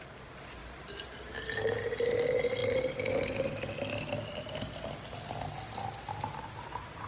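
Liquid being poured into a container, its tone rising steadily in pitch as the vessel fills. It starts about one and a half seconds in, is loudest at first, and stops just before the end.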